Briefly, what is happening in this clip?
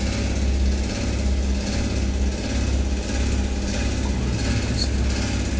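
Mother cat purring steadily in a low, continuous rumble that swells and dips with her breathing as her kittens nurse and sleep against her.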